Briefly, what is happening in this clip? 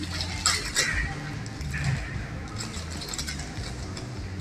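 Clear plastic bags crinkling and rustling in short bursts as gloved hands handle bagged accessories, over a steady low hum.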